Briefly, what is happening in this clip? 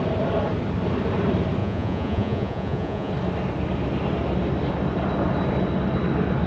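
Diesel locomotives of a Canadian Pacific freight train running in a steady drone as they pull the train up the grade out of a spiral tunnel.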